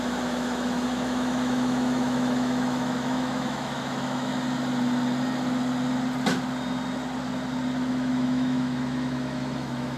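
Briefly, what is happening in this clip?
Avant 635 compact loader's diesel engine running steadily as the machine lifts and carries a bulk bag on its pallet forks.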